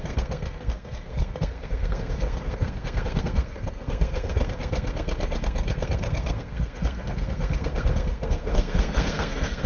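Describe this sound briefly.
Summer toboggan sled running fast down a steel trough track, a continuous rumble and rattle of the sled on the metal channel.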